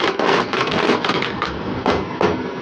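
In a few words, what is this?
food chopper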